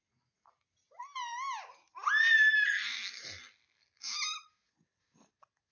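A baby's high-pitched squeals: three wavering cries, the second a half, about one and a half seconds in, the loudest and longest.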